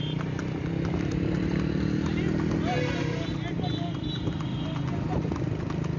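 Horse hooves clip-clopping fast on asphalt as horse carts race along the road, over a steady engine drone from traffic running alongside. Men's voices call out to the horses around the middle.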